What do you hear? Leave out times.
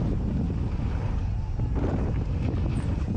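Wind buffeting the microphone of a camera riding on a mountain bike descending a dirt downhill trail, over the rumble of the tyres and the rattle of the bike, with a few sharp clacks as it hits bumps.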